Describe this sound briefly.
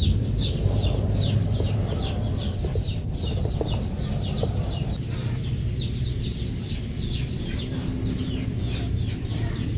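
Small birds chirping in a fast, unbroken run of high falling notes.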